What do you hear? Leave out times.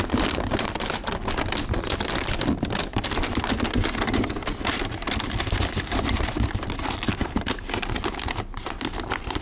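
Wrapping paper crinkling and rustling as hands fold it around a cardboard box and press down the creases, in a run of irregular crackles.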